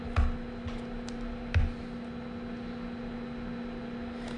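Small screwdriver clicking and knocking against the aluminium bottom case of a MacBook Air while driving its pentalobe screws back in: two sharp knocks about half a second and nearly two seconds in, with a few faint ticks between, over a steady electrical hum.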